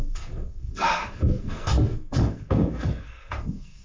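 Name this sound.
weight training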